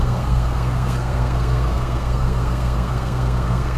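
A steady low hum with a soft hiss over it, unchanging throughout.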